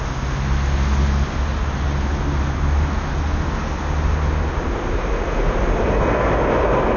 Jet airplane take off with strong ground whoosh.